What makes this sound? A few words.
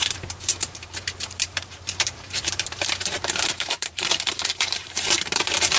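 foil wrapper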